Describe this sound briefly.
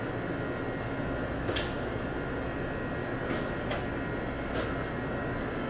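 Steady hum of restaurant kitchen equipment and ventilation, with a few faint clicks and clatters scattered through it.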